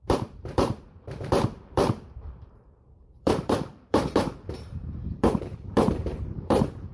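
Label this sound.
gunshot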